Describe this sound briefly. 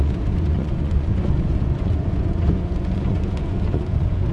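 A car driving on wet roads, heard from inside the cabin: a steady low rumble of engine and road noise, with a few brief knocks and clicks.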